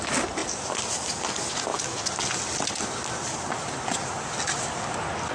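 Footsteps and scuffs on an asphalt driveway: a string of irregular short clicks, a couple a second.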